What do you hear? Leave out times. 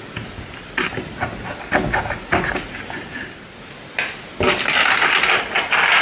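Small hand tools and thin wooden parts being worked and handled on a cutting mat.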